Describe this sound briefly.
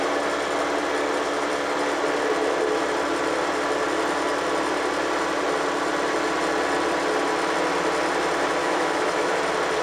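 Tractor engine running steadily under way at road speed, heard close behind its upright exhaust stack.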